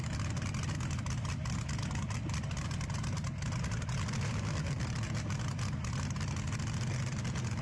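Ferguson-bodied pulling tractor's multi-cylinder engine with open stacks running loud and steady, with a fast, rough exhaust pulse.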